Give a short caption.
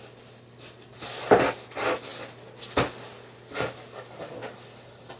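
A package being opened by hand: packaging rustling and scraping, with a few sharper crackles.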